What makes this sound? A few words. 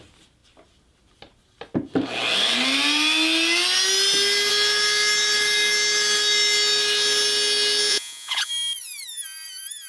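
rotary tool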